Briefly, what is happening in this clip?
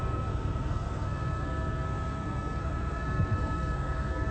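Helicopter running steadily: a fast rotor beat with a steady high turbine whine over it.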